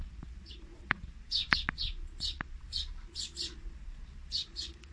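Small birds at a peanut feeder: a few sharp beak taps on the feeder, with short, high chirps repeated in quick clusters from about one and a half seconds in.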